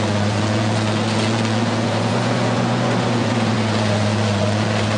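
Mobile scrap shredder running under load: its diesel engine drones steadily while a car body in the hopper is crushed and torn, with crunching and cracking of metal over the drone.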